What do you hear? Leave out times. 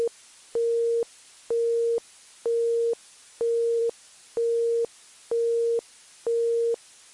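Isochronic tone.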